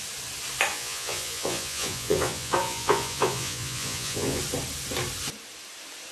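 Wooden spatula stirring and scraping chopped vegetables around a hot kadhai over a steady sizzle, in a dozen or so irregular strokes. The stirring stops suddenly about a second before the end, leaving a fainter sizzle.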